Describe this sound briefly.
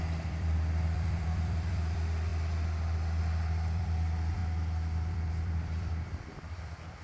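Takeuchi TB250 mini excavator's diesel engine running steadily under working load, easing off briefly a few times.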